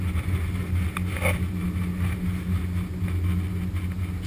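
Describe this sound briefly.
Steady low hum and rumble of a POMA gondola cabin riding the cable, with a few faint clicks.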